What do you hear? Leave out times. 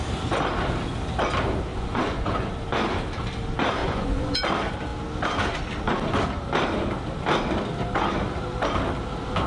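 Articulated B-class tram's steel wheels clunking over the tram square, the crossing where the tram tracks cut across the railway lines: a quick run of sharp knocks.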